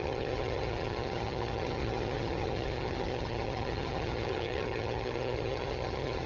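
Diesel engine of an EDK 6A diesel-electric coaling crane running steadily with a fast, even pulse while the crane works its empty coal grab.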